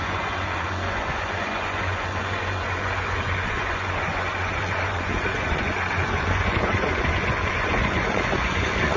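Case IH STX375 four-wheel-drive tractor's diesel engine idling with a steady low hum, getting a little louder from about halfway through.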